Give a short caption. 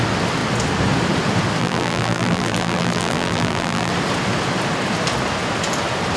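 Steady rain falling on foliage.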